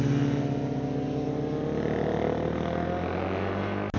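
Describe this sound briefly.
Sport motorcycles passing through a hairpin bend one after another, engines revving: the engine note falls as they slow into the curve and rises again as they accelerate out.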